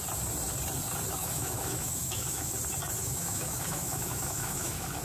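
A spoon stirring thick chocolate glaze in a stainless-steel saucepan on the stove as it heats toward the boil: a soft, steady hiss-like stirring with a few faint ticks of the spoon against the pan.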